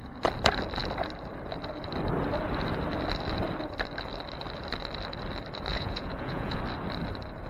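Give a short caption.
Bicycle rolling along a city street, heard from a bike-mounted camera.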